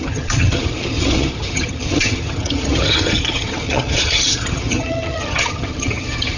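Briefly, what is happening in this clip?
Close-up eating sounds: wet squelching as rice is mixed with curry gravy by hand, chewing and lip smacks, with many sharp clicks and a few dull knocks.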